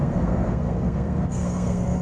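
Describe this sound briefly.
AN8800 diesel railcar running under power, heard from inside the car.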